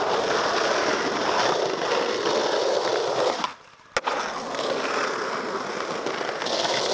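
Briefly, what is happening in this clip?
Skateboard wheels rolling on rough concrete with a steady rushing grind, broken by a few sharp clacks from the board popping and landing.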